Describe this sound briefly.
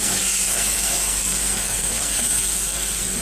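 Watery onion-tomato masala gravy sizzling in a nonstick kadai while a wooden spatula stirs it, with a few soft knocks of the spatula against the pan. The sizzle gradually dies down.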